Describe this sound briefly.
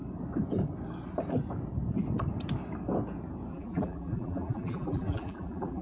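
Small waves lapping and slapping irregularly against the hull of a small fishing boat.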